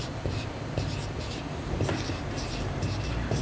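Marker writing on a whiteboard: a series of short, faint strokes as figures are written.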